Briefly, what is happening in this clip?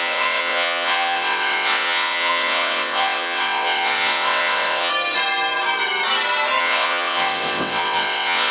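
A ring of eight church bells, the oldest of them a tenor cast in 1441, ringing changes. The strikes follow one another in a steady, unbroken stream, each bell's ring overlapping the next.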